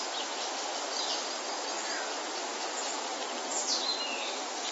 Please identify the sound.
Wind in forest with crows
In the sound recording we hear crows in the forest through which the wind blows